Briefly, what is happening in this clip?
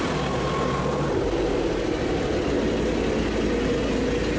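Portable bandsaw mill running: its Predator gasoline engine holds a steady, loud drone under load while the band blade saws lengthwise through a hemlock cant.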